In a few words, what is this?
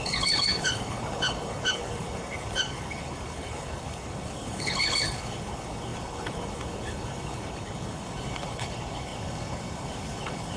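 animal call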